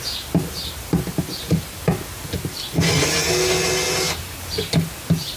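Cordless drill-driver running steadily for about a second and a half, about three seconds in, loosening a self-tapping screw in a plastic washing-machine agitator. Scattered sharp clicks and knocks come before and after it.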